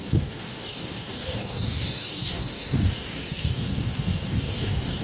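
Rain falling and wind gusting through trees, with wind buffeting the microphone in irregular low thumps.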